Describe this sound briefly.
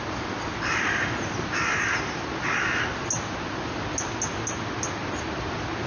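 Crow cawing in two bouts of three caws.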